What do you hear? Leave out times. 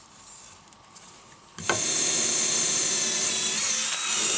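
A cordless drill drilling through a pine board.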